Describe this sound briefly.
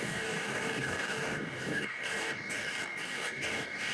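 Wood lathe running with a steady motor whine while a hand-held turning tool scrapes and cuts the spinning wood, an irregular rasping as shavings come off.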